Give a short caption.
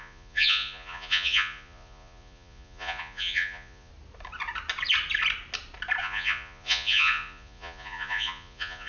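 Budgerigar chattering.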